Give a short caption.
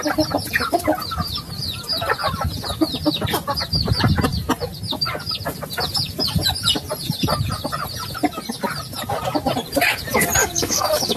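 A flock of chickens feeding: hens and roosters clucking in short, irregular calls, with a continual high peeping of chicks above them.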